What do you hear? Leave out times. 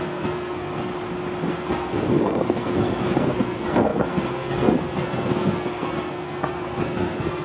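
Off-road vehicle engine running with a steady hum.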